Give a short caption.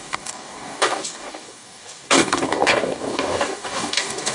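Raccoons feeding on a wet wooden deck: scattered small clicks and crunches of chewing and food, with soft coo-like calls from the raccoons.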